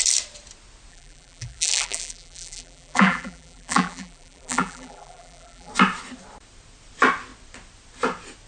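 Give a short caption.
Food being cut by hand during preparation.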